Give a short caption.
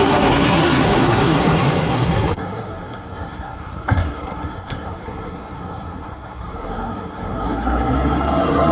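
Diesel garbage truck engine revving hard over several long pulls.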